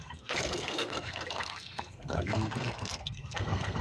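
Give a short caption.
Sea water sloshing and splashing against the hull and outrigger of a small outrigger boat on choppy water, with several sharper slaps.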